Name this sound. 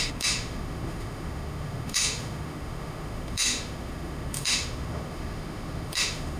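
scissors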